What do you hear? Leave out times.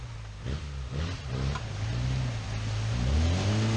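Suzuki Samurai's engine pulling under load through a muddy creek, with water splashing around the wheels.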